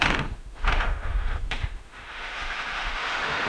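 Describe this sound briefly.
Plywood sheet being handled onto a steel conveyor table, with several sharp knocks and scrapes.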